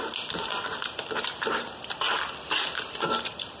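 Ripe bananas and peanut butter being mashed and stirred in a stainless steel bowl: irregular soft squishing strokes with the utensil scraping the metal.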